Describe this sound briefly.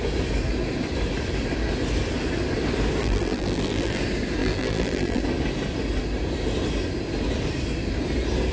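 Train rolling past at close range, its wheels clattering steadily over the rails, with faint high squeals now and then.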